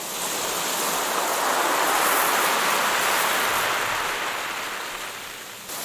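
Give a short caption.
Sea surf washing onto a shore.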